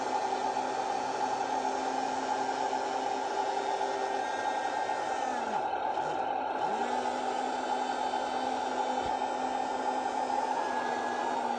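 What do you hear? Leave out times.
Small electric drive motors and gearbox of an RC scale military vehicle whirring steadily as it drives over sand. The motor tone drops and picks up again a few times.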